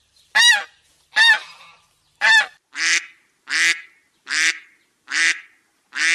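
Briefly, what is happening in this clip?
Waterfowl calling over and over.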